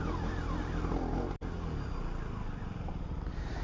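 KTM 390 Duke single-cylinder engine running at low speed in first gear as the bike slows in traffic, the sound cutting out briefly twice. The rider takes the engine's behaviour as a sign it is about to seize.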